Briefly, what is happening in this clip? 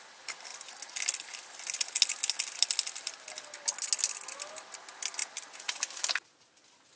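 Hand screwdriver driving screws through metal fittings into furniture panels: dense, rapid clicking and scraping of screw and hardware.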